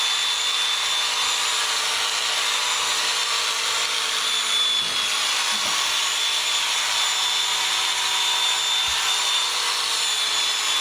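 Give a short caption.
Electric sheep shears running steadily with a high, constant whine as they cut through a sheep's fleece.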